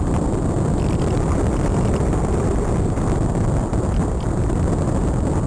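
Loud, steady rush of air over the onboard camera's microphone of a Multiplex Cularis RC model glider in flight.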